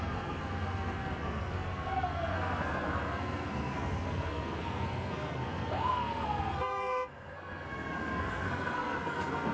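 Several fire truck and ambulance sirens wailing at once over city traffic, their tones slowly falling. One siren makes a quick rising-and-falling sweep about five and a half seconds in, followed a second later by a short horn blast.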